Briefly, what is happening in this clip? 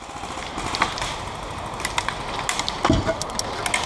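Airsoft electric AK-47 firing on full auto.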